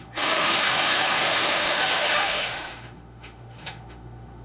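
Milwaukee cordless ratchet spinning out a bolt on the exhaust bracket. It stops briefly at the start, runs again for about two and a half seconds, then stops, followed by a few faint clicks.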